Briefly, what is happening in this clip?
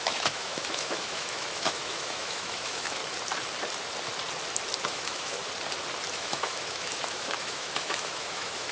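Gentle rain falling steadily: a constant soft hiss of rainfall with many scattered, sharper individual drops pattering throughout, a few of them louder than the rest.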